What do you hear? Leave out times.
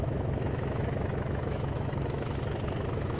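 Class 20 diesel locomotive's English Electric eight-cylinder engine working hard under power as it approaches and passes.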